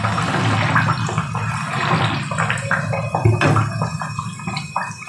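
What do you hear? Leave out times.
Malpua batter deep-frying in hot oil in a karahi.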